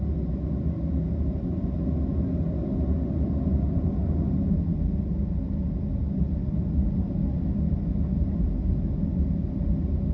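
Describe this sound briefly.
Cabin noise of a Boeing 737-700 taxiing: a steady low rumble from its CFM56 jet engines at taxi power and the rolling gear.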